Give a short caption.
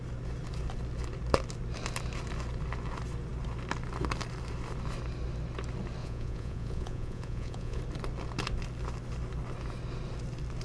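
Hands crushing and squeezing handfuls of crumbled reformed gym chalk: a steady crunching and crumbling.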